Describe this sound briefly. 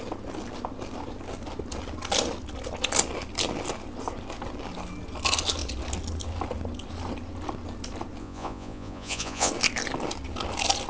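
Crisp pani puri shells cracking and crunching as people bite into them and chew, in irregular scattered crunches, a few of them sharper and louder.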